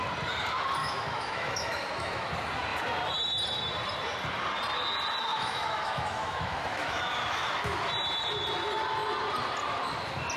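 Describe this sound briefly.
Indoor volleyball play in a large reverberant gym: repeated sharp ball contacts and footwork on the hardwood court under a steady hubbub of player and spectator voices.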